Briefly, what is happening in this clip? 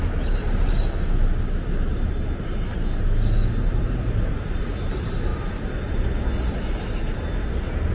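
City street ambience.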